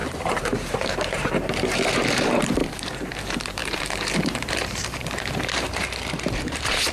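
Cardboard box flaps being opened, then clear plastic packaging crinkling and rustling as a wrapped device is lifted out and handled, with irregular small crackles and clicks.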